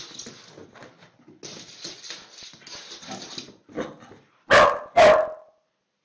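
A dog making rough, excited play noises at a lemon half held out to it, then two loud barks close together a little after four seconds in.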